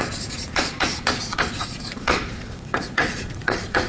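Chalk writing on a chalkboard: an irregular string of short, sharp taps and scratches as letters are written.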